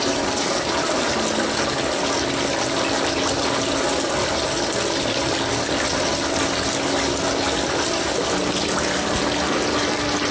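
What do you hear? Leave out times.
Water in a small koi pond trickling and splashing steadily, its surface churned by the feeding koi.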